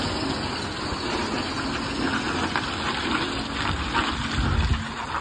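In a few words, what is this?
truck engine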